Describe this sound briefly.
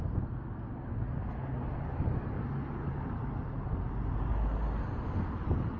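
City street ambience: road traffic passing.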